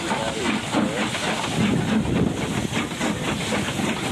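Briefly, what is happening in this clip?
Steam-hauled passenger train rolling by, with a steady clatter of wheels on the rails.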